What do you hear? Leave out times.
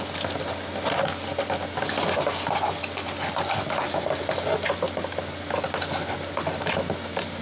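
Doll box packaging, cardboard and clear plastic, crackling in an irregular run of small clicks and rustles as fingers pry the doll loose from its box.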